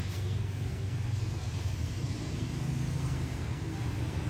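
Steady low engine rumble.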